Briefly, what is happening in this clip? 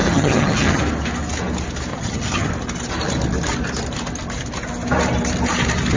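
Twin-shaft shredder running, its toothed cutter discs crushing and tearing a steel bicycle: a steady low machine hum under continual metallic crunching and cracking.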